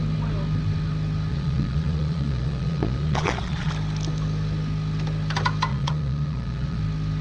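Steady low motor hum, with a few sharp clicks and taps: two about three seconds in and a quick cluster around five and a half to six seconds.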